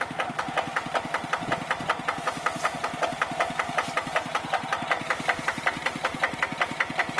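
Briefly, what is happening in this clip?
Small engine idling, running with a steady, rapid knocking beat that keeps an even pace throughout.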